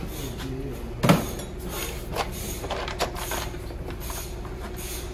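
Knocks and light clatter of an engine rocker cover being worked loose and lifted off a diesel engine, with one sharp knock about one and a half seconds in. A faint steady hum runs underneath.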